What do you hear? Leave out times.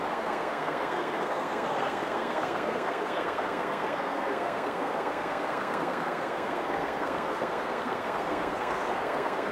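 Shallow, clear river flowing over pebbles and rocks: a steady, even rush of running water.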